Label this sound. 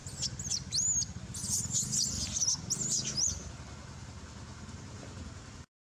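baby monkey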